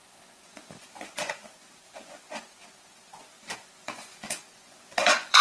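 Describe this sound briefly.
A cat pawing at the red plastic lid of a kibble container: a few faint taps.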